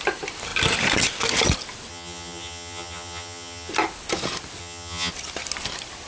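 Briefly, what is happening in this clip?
Split kindling sticks knocking and clattering against each other and the wooden frame of a homemade firewood bundler as they are stacked in by hand. The knocks come irregularly.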